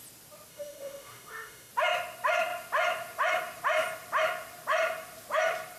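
Black Labrador retriever barking: a few softer yelps, then a run of eight evenly spaced barks, about two a second.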